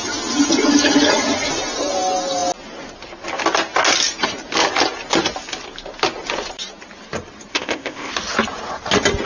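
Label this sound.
tools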